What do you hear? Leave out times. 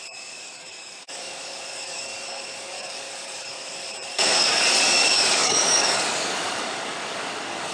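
Jet engine whine from Air Force One, a Boeing 747, with a steady high whine over a roar.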